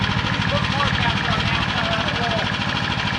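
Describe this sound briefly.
An engine runs steadily.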